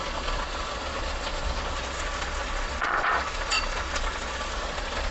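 Okra and onions sizzling gently in oil in a frying pan. Just past the middle there is a short scrape, then a brief light clink.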